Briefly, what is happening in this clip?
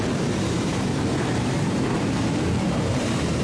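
Many motorcycle and scooter engines running together, loud and continuous, with engines revving up and down.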